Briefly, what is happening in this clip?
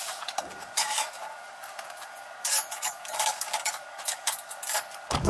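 Scattered knocks, clanks and scrapes of work on a steel frame.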